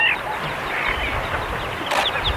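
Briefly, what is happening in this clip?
Lakeside chorus of many waterbirds calling, short chirping calls over a steady hiss.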